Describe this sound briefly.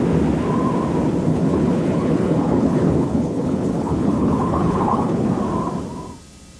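Storm wind blowing steadily, with a faint whistle coming and going.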